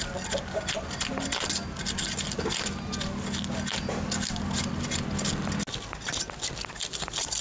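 Broad knife scraping the scales off a raw parrotfish on a cutting board: quick, irregular scratchy rasps and clicks as the scales flake off. A low steady hum sits underneath from about a second in until about five and a half seconds in.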